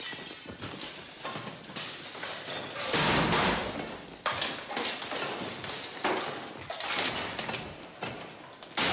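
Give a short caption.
A hospital ward being smashed up with clubs.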